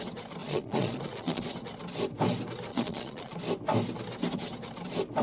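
Car windscreen wipers sweeping back and forth, heard from inside the car: a rubbing swish with a sharp turn about every one and a half seconds, four times, like a drum beat.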